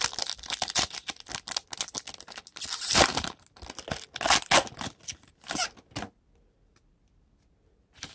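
Foil wrapper of a football trading card pack being torn open and crinkled by hand: dense crackling for about three seconds, with the loudest rip a little after three seconds in. A few shorter crinkles follow, then about two seconds of quiet before a brief rustle near the end.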